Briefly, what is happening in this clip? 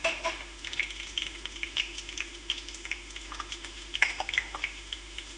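Curry leaves and green chillies frying in hot oil in a kadhai on a gas stove: a steady scatter of small crackles and pops.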